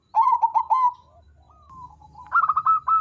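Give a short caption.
Crossbred zebra dove (perkutut) cooing: repeated phrases of rapid staccato notes, broken by a few short pauses.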